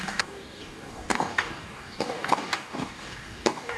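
Tennis rally on a clay court: a series of sharp racket hits on the ball and ball bounces, about one a second.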